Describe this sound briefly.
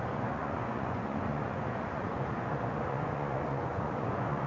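Steady low rumble of distant engine noise with a faint hum, unchanging throughout.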